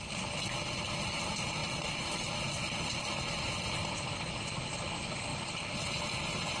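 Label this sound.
crackling noise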